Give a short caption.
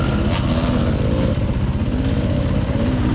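Dirt bike engine running under load on a rough trail, its revs rising and falling with the throttle.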